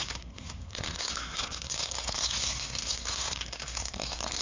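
Clear plastic packaging bag crinkling and crackling irregularly as a hand grips and pulls at it to get it open.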